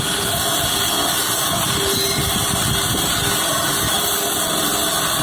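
Cordless drill spinning an abrasive wheel against a bronze boat propeller, a steady whir with scratchy grinding as the wheel scours the prop back to bare bronze.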